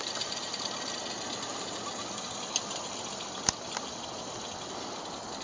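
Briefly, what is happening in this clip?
The removed alternator from a 1999 Subaru Forester, its pulley spun by hand: a steady dry whirr from the turning rotor and bearings that sounds a little crispy, the rough feel of a failed alternator. A couple of sharp clicks from handling the unit.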